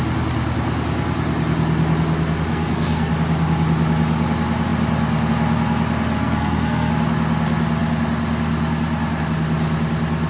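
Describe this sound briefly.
Blue Bird Wanderlodge motorhome's rear diesel engine running steadily, with its water pump freshly rebuilt, new thermostats and the alternator belt tightened. The sound fades as the bus moves away, with a few short hisses of air.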